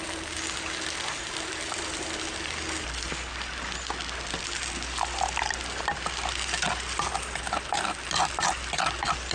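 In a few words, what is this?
spoon and mortar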